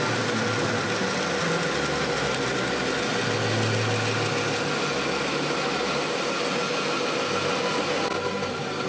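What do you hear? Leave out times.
Steady mechanical running noise of paper straw production machinery, the drying and single-straw packing machines working continuously, with a faint steady hum in it.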